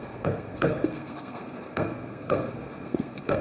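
Pen writing on an interactive whiteboard: a string of short, faint taps and scrapes as letters are written, irregularly spaced, about eight in four seconds.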